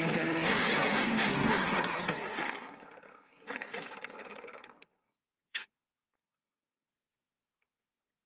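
Small airplane's engine running steadily, changing pitch about half a second in and cutting out as the plane ends up on its back in the grass. A burst of rustling and scraping follows, then one sharp click, then near silence.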